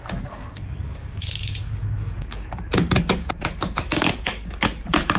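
A short hiss of aerosol glue stripper sprayed onto a leather boot sole to loosen the old glue. Then a quick run of sharp, irregular clicks and snaps as a snap-off utility knife cuts around the edge of the sole.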